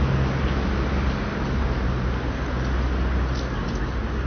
Atmosphere, Karl-Marx-Allee, Berlin, Germany - Karl Marx Allee atmosphere
Karl Marx Allee is the showcase avenue of the DDR with a grand architectural conception meant to display the success of the state and socialist ideas. Today the street is under repair. Traffic lanes have been blocked off by lines of temporary red and white plastic barriers, cycle tracks have been enlarged during covid lockdowns and noticeably less traffic is flowing, passing in groups regulated by nearby traffic lights. It is surprisingly quiet, but the openness allows sound, particularly from Alexanderplatz, to fill the space. Three people sit on a bench under the straight rows of trees. A elderly women with a frame moves past in the leafy shade.
Deutschland, 9 September 2021